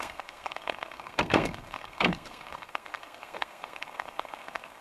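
Footsteps crunching on icy snow, then two heavy thunks about one and a half and two seconds in, followed by freezing rain pattering on a VW Kombi van's roof and windows.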